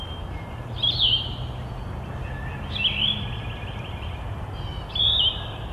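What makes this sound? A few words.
songbird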